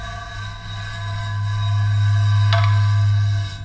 Sound effects > Other
Bowing metal newspaper holder with cello bow 7
Bowing the newspaper holder outside our apartment door. It's very resonant and creepy.